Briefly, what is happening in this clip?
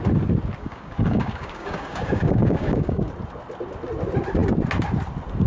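English tippler pigeons cooing in their loft: several bouts of low, rumbling coos.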